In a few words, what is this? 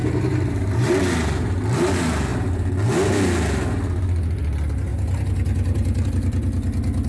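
car engine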